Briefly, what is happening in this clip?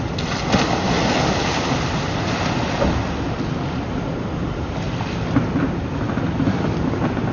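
A hippopotamus going into a pool.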